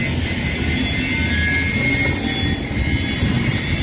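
Mini excavator's engine running steadily, a low rumble under a high hiss with a faint steady whine, as the machine works its bucket.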